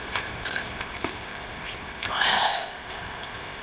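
Close-miked mouth sounds of someone eating steamed blue crab: a sharp wet click about two thirds of a second in, a few lighter clicks, and a short sucking sound about two and a half seconds in.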